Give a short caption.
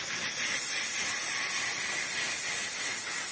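Compressed-gas blowgun hissing steadily as it blows through a low-NOx wire mesh boiler burner to clear dust and debris from the mesh.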